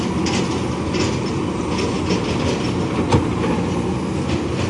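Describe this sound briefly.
JCB backhoe loader's diesel engine running steadily under load as the backhoe arm digs wet earth.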